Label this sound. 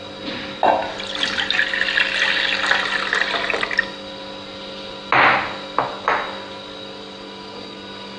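liquid pouring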